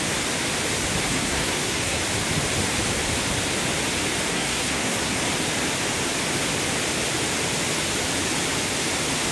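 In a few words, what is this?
waterfall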